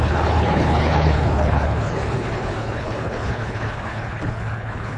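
A motor vehicle's engine running steadily as a low hum, with road and street noise. It eases off a little after about two seconds.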